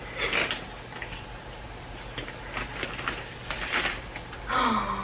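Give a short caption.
Christmas wrapping paper crinkling and tearing as a present is unwrapped, in scattered short rustles.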